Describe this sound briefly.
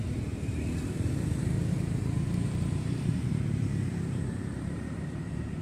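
A motor vehicle passing on a road.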